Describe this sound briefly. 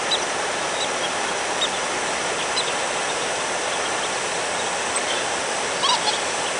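Steady outdoor wetland background hiss with a faint high steady whine, dotted with scattered short chirps and ticks.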